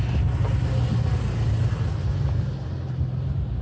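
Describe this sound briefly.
Toyota Tacoma pickup driving along a dirt trail: a steady low engine hum under continuous tyre and road noise, picked up through the open side window.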